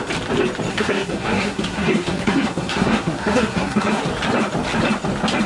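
Old single-cylinder stationary diesel engine with a large flywheel, running steadily with an even, clattering chug.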